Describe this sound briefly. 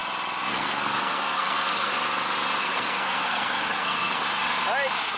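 Iseki five-row riding rice transplanter's engine running steadily under load as the machine drives through the flooded paddy and plants seedlings, with mechanical clatter from the machine.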